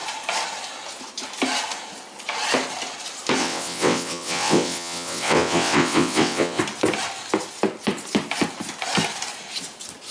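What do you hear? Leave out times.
Tortoise's claws clicking and scraping on a hardwood floor as it walks, mixed with a plastic toy pickup truck knocking and scraping on the floor. Many irregular sharp clicks.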